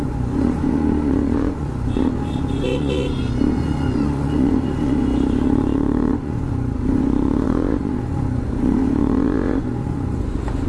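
Sport motorcycle's engine running loud through a single silencer while riding, its note rising and falling in stretches as the throttle is opened and eased off.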